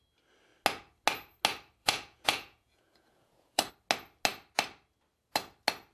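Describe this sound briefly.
Hand hammer striking red-hot steel bar on an anvil, in quick bursts of three to five blows with a bright ring and short pauses between bursts.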